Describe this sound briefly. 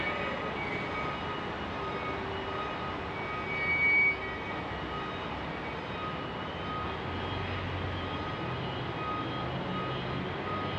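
Steady mechanical rumble on a ferry's enclosed vehicle deck as a loaded truck drives down the ramp toward the listener.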